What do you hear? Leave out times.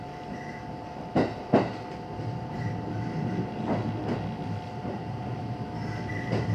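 Cabin sound of a JR 221 series electric train running slowly: wheels click irregularly over rail joints above a steady hum.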